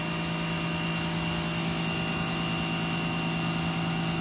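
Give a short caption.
Pressure washer running, a steady motor hum over the hiss of the water jet.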